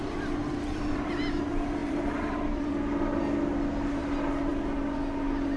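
Helicopter droning steadily as it approaches.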